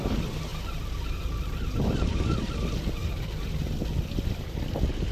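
Steady low rumble of a fishing boat's engine, with a few soft thumps.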